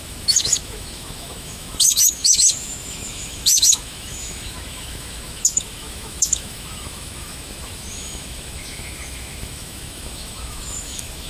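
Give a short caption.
Blue-crowned hanging parrot (serindit) chirping.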